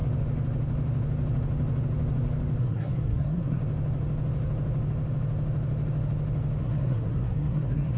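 Kenworth semi truck's diesel engine droning steadily in the cab while pulling a heavy lowboy load down the highway, with road noise. There is a faint click about three seconds in.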